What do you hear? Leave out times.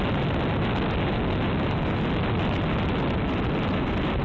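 Model aircraft engine running in flight, heard from a camera mounted on the plane: a steady engine drone under heavy, loud wind rush.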